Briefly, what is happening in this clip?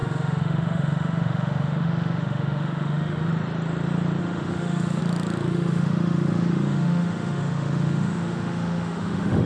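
A muddy, swollen river rushing over rocks, heard as a steady rushing noise.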